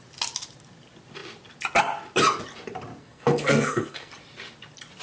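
A man biting and chewing a crisp, vinegar-dressed Persian cucumber, with a couple of sharp crunches. Short throaty vocal sounds follow about one and a half and three seconds in.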